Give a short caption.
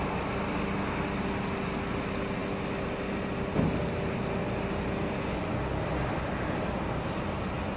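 Isuzu Forward refuse truck's hydraulic trade bin lift cycling up and back down, driven by the truck's running diesel engine.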